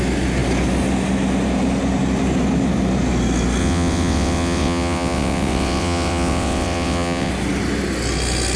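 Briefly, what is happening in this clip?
Backhoe loader's engine running steadily under load while its bucket digs into sandy soil, a loud continuous low drone.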